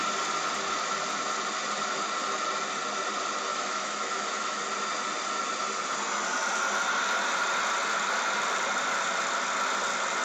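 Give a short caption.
Homemade three-cylinder single-acting oscillating model steam engine running fast.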